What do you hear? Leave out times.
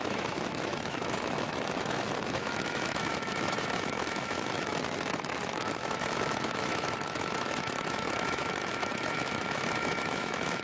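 Mercury Black Max 175 hp V6 two-stroke outboard running at steady high speed, with a constant rush of wind and water.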